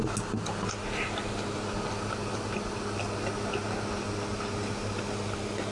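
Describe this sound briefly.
Eating sounds from a person having cold somen noodles.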